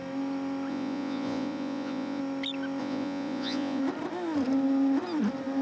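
Windshield wiper squeaking across the glass about every second and a bit, over a steady hum in a vehicle cab. About four seconds in, a brief wavering sound slides up and down in pitch.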